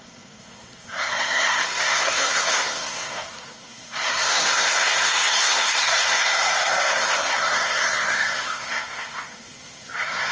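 Electric drive motor and gearbox of a 1:10 scale radio-controlled GAZ-67B model whining in three runs, the pitch rising and falling as the model speeds up and slows down, with a hiss of its tyres on gravel. The middle run is the longest and loudest.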